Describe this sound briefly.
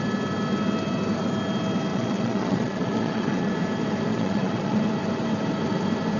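Helicopter cabin noise in flight, heard from inside: a loud, steady drone of rotor and engine with several faint, steady high whining tones over it.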